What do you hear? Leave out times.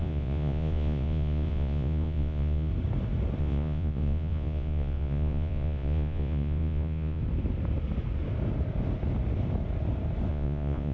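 Wind buffeting the microphone: a loud, steady rumble with a faint hum underneath.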